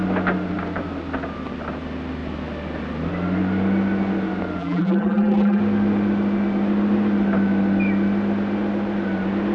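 Forklift engine running under load, with a clank right at the start; the engine note rises about three seconds in and again a couple of seconds later, holds steady while the crate is raised to the truck bed, and drops back near the end.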